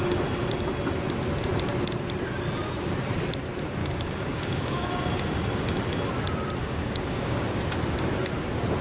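Steady low rumble and hiss of a moving walkway running through an airport terminal, with scattered light clicks and faint distant voices.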